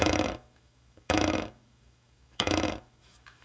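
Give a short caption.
Plastic smoke alarm being twisted and worked against its ceiling mounting base: irregular clicks, creaks and scrapes.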